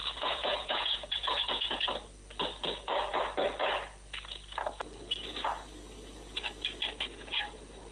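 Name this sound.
hammer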